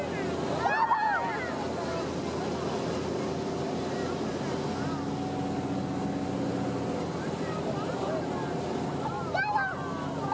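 A motorboat's engine running steadily under the rush of its churning wake water. Voices are heard briefly about half a second in and again near the end.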